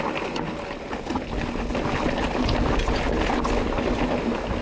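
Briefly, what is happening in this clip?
Wind rushing over the microphone and a downhill mountain bike's tyres rolling over a rocky dirt trail, with knocks and rattles from the bike.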